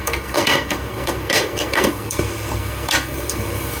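A spoon clinking against metal cookware, five or six sharp separate clinks over about three seconds.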